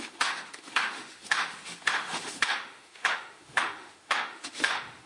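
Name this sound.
footsteps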